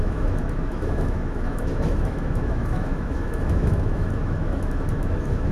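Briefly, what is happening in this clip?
Running noise of a JR 117 series electric train heard from behind the driver's cab: a steady rumble of wheels on rail.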